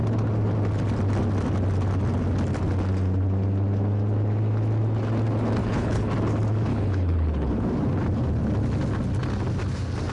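Alfa Romeo 156's 2.0 Twin Spark four-cylinder engine droning steadily under way, then falling in pitch about seven seconds in as the revs drop. Scattered clicks and knocks are heard near the end.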